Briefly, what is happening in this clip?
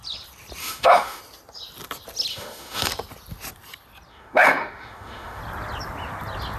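Knife cutting a rack of raw lamb ribs into single ribs on a wooden cutting board: about a dozen irregular sharp knocks and cracks as the blade goes between the ribs and hits the board.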